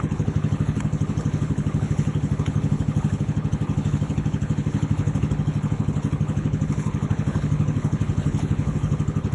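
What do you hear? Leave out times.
Engine of a motorised outrigger boat (bangka) running steadily at cruising speed, an even low drone with fast regular pulsing that stays unchanged throughout.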